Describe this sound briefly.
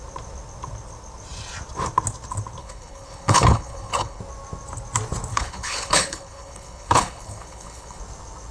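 Light clicks and knocks of a circuit board and soldering tools being handled against an induction cooker's plastic housing.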